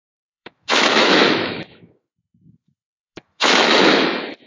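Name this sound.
rifle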